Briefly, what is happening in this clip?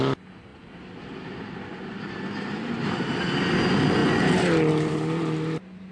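Rally cars at full throttle on a loose gravel stage, engines revving hard and climbing in pitch through the gears, with tyre and gravel noise under them.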